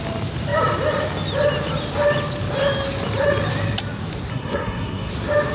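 A dog barking in a quick run of short, high yips, pausing around the middle and then starting again. There is one sharp click about four seconds in.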